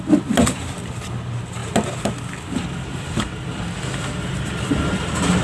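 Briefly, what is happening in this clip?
Handling noise as an aluminium camera tripod is slid out of its black fabric carry bag.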